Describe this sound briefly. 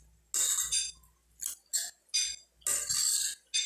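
Metal spoon scraping and clinking against a glass plate while scooping rice, beans and stew, in a string of short, irregular scrapes and clicks.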